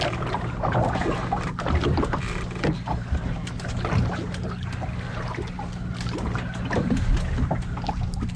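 Open boat drifting at sea: a steady low hum runs underneath, with scattered small knocks and rustles on board.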